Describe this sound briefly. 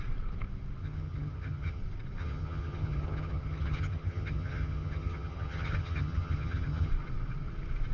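Mountain bike rolling along a rough dirt-and-grass trail: a steady rumble and rattle of tyres and frame over the ground, with sharp knocks as it hits bumps.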